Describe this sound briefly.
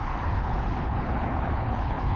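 Road traffic passing close by, about three vehicles swelling and fading one after another, over a steady low rumble of wind on the microphone.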